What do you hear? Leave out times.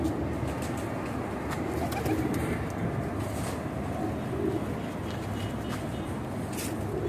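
Domestic pigeons cooing in a loft.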